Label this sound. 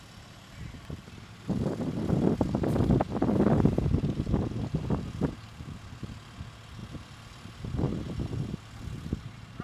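telehandler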